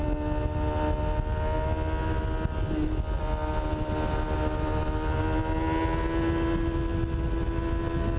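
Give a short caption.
Kawasaki Ninja sport bike engine running at high revs while riding.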